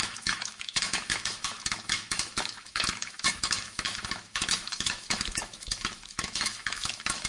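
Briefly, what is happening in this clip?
Woven hand fan being flapped fast over a charcoal brazier of roasting corn cobs, giving a dense, irregular run of sharp crackles and clicks with a few brief lulls.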